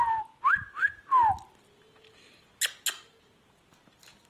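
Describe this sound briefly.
Indian ringneck parakeet whistling in several bursts of quick whistled notes, many falling in pitch, with sharp clicks between the phrases.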